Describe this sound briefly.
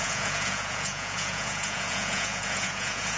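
A 50 hp four-wheel-drive compact tractor's diesel engine runs steadily under load, pulling a rear-mounted rotary tiller that churns through dry soil.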